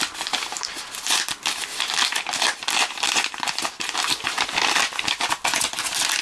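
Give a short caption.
Plastic and paper packaging crinkling and tearing as it is pulled open by hand to get a DVD out: a run of quick, irregular crackles and rustles.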